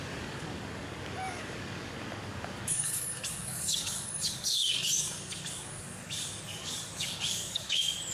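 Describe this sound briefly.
Baby long-tailed macaque crying in distress.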